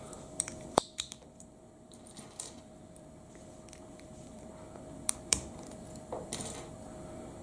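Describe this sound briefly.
Plastic Lego bricks clicking and clattering in irregular bursts as they are picked from the loose pile and pressed together by hand.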